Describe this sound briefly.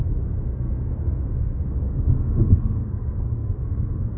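A 2022 Jeep Compass Latitude being driven, with steady low road and engine rumble.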